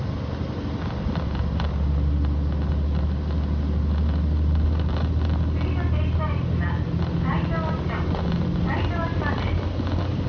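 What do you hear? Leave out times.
Diesel railcar's engine idling steadily while the train stands still, heard from inside the carriage.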